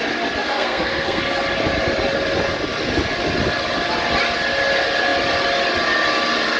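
Steady mechanical drone with several held tones, over an uneven low rumble.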